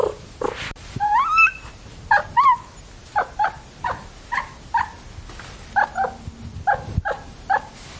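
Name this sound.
cat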